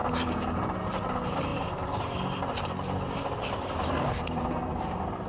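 Mercury outboard motor on a small boat running steadily under load while towing a larger boat, with a wash of water and wind noise and a brief swell about three and a half seconds in.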